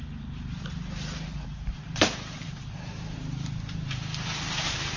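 A single sharp knock about two seconds in, over a steady low background hum.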